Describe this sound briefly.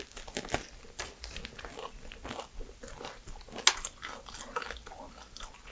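Biting into and chewing a flaky chocolate croissant (brownie chocolat pastry), its crisp layers crunching and crackling in irregular bites.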